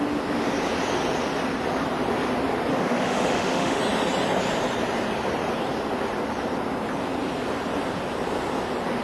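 Storm waves and wind at sea: a steady, dense rushing of heavy surf, with a faint low held tone underneath.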